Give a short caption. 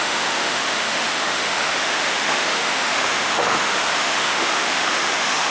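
Steady rush of flowing water from a mountain stream, a constant even hiss, with a few short clicks scattered through it.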